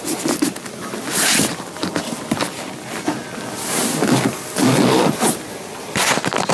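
Irregular handling and movement noises, rustles and knocks, with one loud knock about a second in and a quick run of sharp clicks near the end. No engine is running.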